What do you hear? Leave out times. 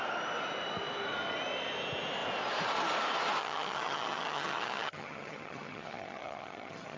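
Football stadium crowd noise swelling into a loud roar during an attack near the goal.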